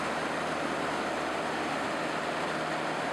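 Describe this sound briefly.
Dayton Air Cannon 36-inch industrial fan (model 2ATC8), a four-blade cast-aluminium propeller on a 2 HP three-phase motor, switched on at its rotary disconnect: a click.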